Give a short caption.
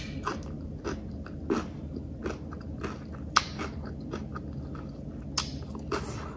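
A person chewing and biting food close to the microphone: irregular sharp crunches and mouth clicks.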